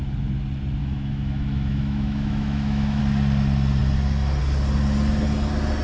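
Four-wheel-drive engines running at low speed as vehicles drive along the beach sand: a steady low engine hum that shifts slightly in pitch about four seconds in.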